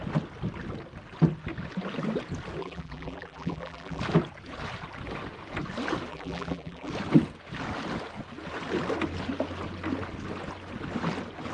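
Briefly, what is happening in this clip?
Water rushing and splashing along the hull of a plywood Goat Island Skiff sailing dinghy under sail in a good breeze.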